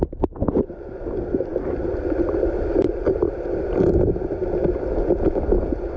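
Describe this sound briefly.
Muffled underwater noise from a camera in its waterproof housing: a steady low rush of water with faint steady hum bands and scattered clicks and knocks.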